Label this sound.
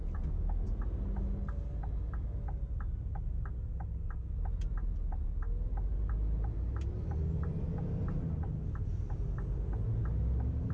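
truck engine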